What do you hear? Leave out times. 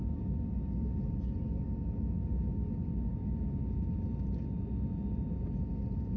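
Airbus A321neo's Pratt & Whitney geared turbofan engines heard from inside the cabin at climb power: a steady, loud low roar with a thin steady tone running above it.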